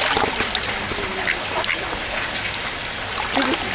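Mallard ducks splashing and dabbling as they snatch bread from the lake surface, the splashing thickest in the first moment, with a few quacks.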